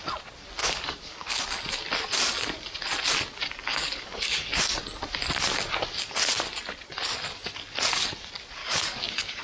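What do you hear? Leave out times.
Irregular crackling and rustling of moss, twigs and dry leaves on the forest floor as hands pull up a mushroom and part the low plants.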